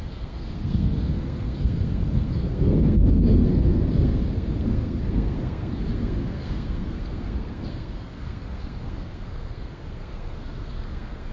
敦安公園, Da’an Dist., Taipei City - in the Park
Thunder, Upcoming rain